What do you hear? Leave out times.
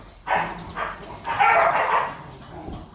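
A dog barking.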